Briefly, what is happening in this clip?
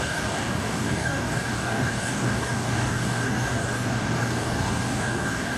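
Mutoh wide-format sublimation inkjet printers running while printing transfer paper: a steady mechanical whir with a low hum and a faint high-pitched whine.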